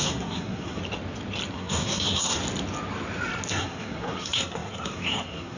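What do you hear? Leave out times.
Close-miked mukbang eating sounds: a man slurping and chewing forkfuls of Indomie goreng fried instant noodles with cilor.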